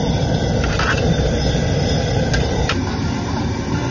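Outdoor gas burner running under a large boil pot, a steady roar, with a sharp metallic click about three seconds in.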